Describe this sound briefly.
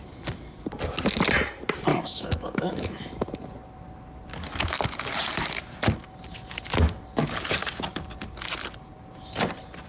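Foil-wrapped trading card packs crinkling and clicking in short, irregular bursts as they are handled and stacked on a table.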